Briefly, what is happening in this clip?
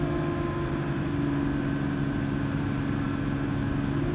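Diesel engine of a compact tracked crane running steadily at a constant hum.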